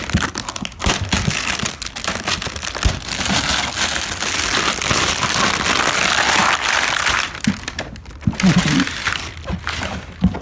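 Plastic shrink-wrap being pulled off a sealed cardboard box and crumpled by hand: continuous crinkling and crackling with sharp clicks, busiest and loudest from about three to seven seconds in.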